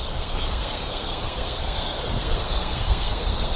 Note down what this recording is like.
hundreds of sparrows chirping and pacing around the trees. i have never seen them in those woods so it was a very unusual event. they flew away a bit when i approached but still were very active.